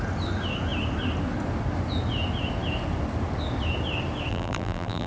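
A songbird sings a short phrase four times, about every one and a half seconds: one high note, then three quick falling notes. A steady low rumble runs underneath.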